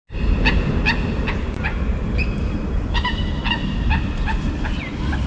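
Wind rumbling on the microphone, with about a dozen short, high calls from an animal, irregularly spaced about twice a second, one gliding down in pitch near the end.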